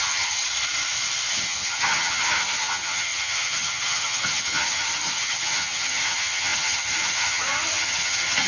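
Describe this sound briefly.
Garlic frying in clarified butter in a frying pan, a steady sizzle while a spatula stirs it around the pan.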